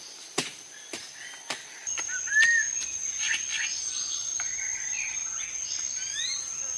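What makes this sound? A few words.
hoe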